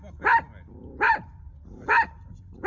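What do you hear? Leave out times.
A dog barking in a steady, repeated series.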